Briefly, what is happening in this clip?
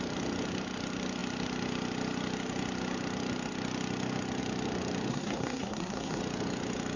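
Small engine of a narrow wooden river boat running steadily at cruising speed.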